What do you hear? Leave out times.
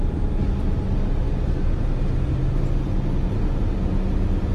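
SANY 6x4 dump truck's diesel engine and tyres running steadily at road speed, heard from inside the cab as a constant low drone.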